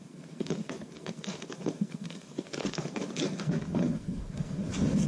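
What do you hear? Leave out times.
Irregular rustling, scratching and tapping from handling and play with a kitten and a cat-teaser toy on tatami mats, with the camera brushing against clothing.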